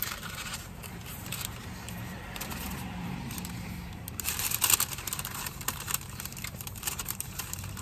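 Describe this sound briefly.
Hard-shell taco being bitten and chewed.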